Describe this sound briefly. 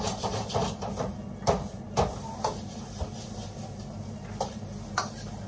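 A metal spatula clanks and scrapes against a large pan of frying food on a restaurant stove.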